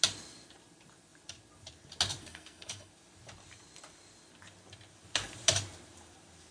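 Scattered keystrokes and clicks on a computer keyboard and mouse. The sharpest come about a quarter second in, around two seconds in, and as a pair near five and a half seconds, over a faint low hum.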